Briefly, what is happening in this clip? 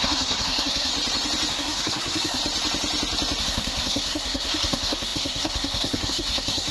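Engine of a belt-driven circular sawmill running steadily with its blade spinning.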